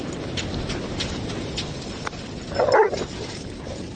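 A dog gives one short bark about three seconds in, over a steady low rumble of wind on the microphone.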